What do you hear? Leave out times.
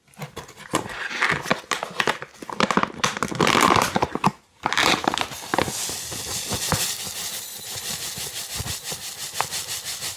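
A plastic pouch of coconut sugar crinkling as it is handled and torn open.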